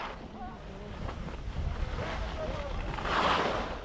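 Skis sliding and scraping on packed snow, with two louder swishes of turns, one at the start and one about three and a half seconds in, over a low rumble of wind on the camera's microphone. Chatter of people on the slope is heard faintly.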